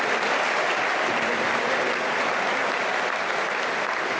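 Large stadium crowd applauding, a steady wash of many hands clapping with a few nearer, sharper claps standing out.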